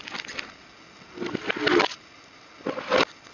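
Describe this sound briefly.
Irregular bursts of dry rustling and crackling, about six in all, some cutting off sharply: birds flapping in and scavenging at a cow carcass of dried hide and bones.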